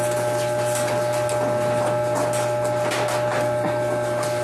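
A steady electrical hum with faint, scattered clicks and smacks of people chewing food.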